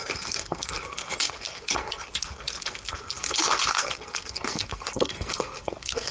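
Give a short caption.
Panipuri being eaten: crisp hollow puris cracked open with the fingers and crunched, many short sharp crackles one after another.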